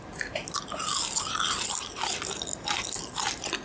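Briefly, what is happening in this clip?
Close-miked chewing of a soft, sugar-coated Yupi gummy peach ring: many small, irregular crackles and clicks as it is chewed.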